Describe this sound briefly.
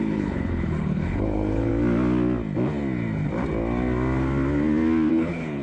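A 250 motocross bike's engine revving hard and backing off again and again as it is ridden round a dirt track.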